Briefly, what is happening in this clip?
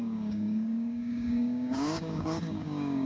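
BMW E39 528i's 2.8-litre straight-six revved repeatedly through a Magnaflow glasspack resonator with the muffler deleted.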